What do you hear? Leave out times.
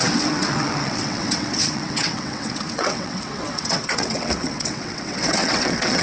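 Indistinct voices over steady background noise.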